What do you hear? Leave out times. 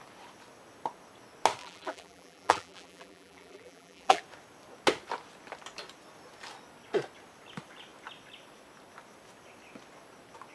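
Large knife hacking into the husk of a young coconut (botong).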